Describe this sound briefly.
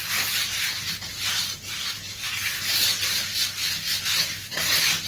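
Gloved hands rubbing and working soda ash powder mixed with white oil in a bowl: a dry, hissy rubbing in quick, irregular strokes.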